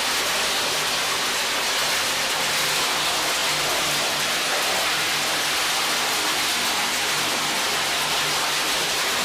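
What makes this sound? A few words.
rushing water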